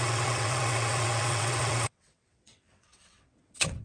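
Steady hum and hiss of the QIDI X-CF Pro 3D printer's fans running, cutting off suddenly about two seconds in. Near the end comes a sharp knock and then a lighter click as the printed carbon-fibre nylon part is gripped and lifted from the textured print bed.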